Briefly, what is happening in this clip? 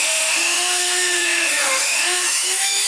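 Small handheld rotary tool with a cut-off disc cutting into the plastic housing of a refrigerator water filter along its seam.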